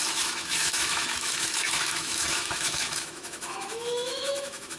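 A plastic-gloved hand squeezing and mixing chopped onion and spinach with gram flour and a little water in a steel bowl: a wet, crackling rustle that eases off after about three and a half seconds.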